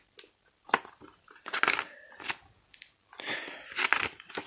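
Pages of a paper booklet being turned and handled by hand: a run of short papery rustles and crinkles, several in quick succession near the end.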